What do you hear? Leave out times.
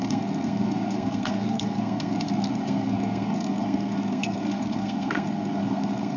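Vegetable pakoras deep-frying in hot oil in a wok: a faint sizzle with many small scattered crackles and pops, over a steady low hum.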